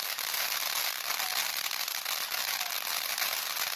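Ground fountain firework spraying sparks: a steady dense hiss full of rapid crackling pops.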